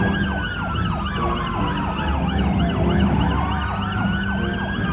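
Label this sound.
siren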